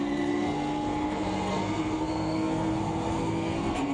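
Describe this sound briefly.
Nissan GT-R Nismo GT3 race car's twin-turbo V6 heard from inside the cockpit at full throttle, the pitch climbing and dropping at each quick upshift.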